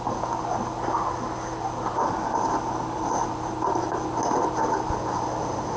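Cardboard box being handled and worked open by hand: scattered soft scrapes and small clicks, with one sharper click about four seconds in.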